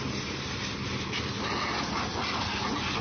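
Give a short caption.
Strong jet of water from a high-pressure hose spray nozzle hissing and spattering against a motorbike's wheel and bodywork.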